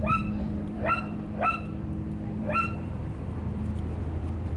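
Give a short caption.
A dog barking in short single barks.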